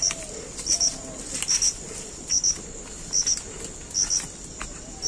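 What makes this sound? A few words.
insect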